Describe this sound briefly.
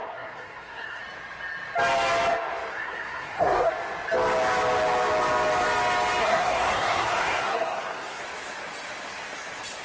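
Air horn of a Norfolk Southern GE locomotive sounding a long blast, two shorter ones.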